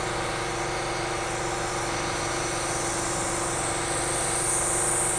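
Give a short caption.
Milling machine running steadily with its cutter taking a slotting pass through a metal swage block.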